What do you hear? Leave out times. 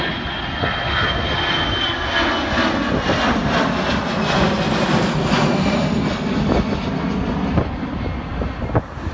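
Twin-engine narrow-body jet airliner passing low overhead.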